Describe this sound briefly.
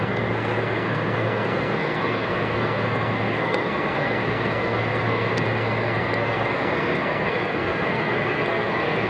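Air Seoul Airbus A321's twin jet engines running at taxi power: a steady jet whine with a high whistling tone, growing slightly louder as the plane comes closer.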